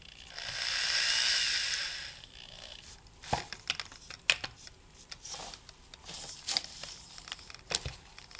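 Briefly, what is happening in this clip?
Scattered clicks and knocks of hand tools and metal parts being handled during work on an automatic transmission.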